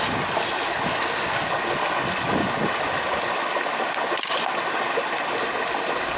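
Shallow brook water running steadily, with a short cluster of sharp clicks a little past halfway.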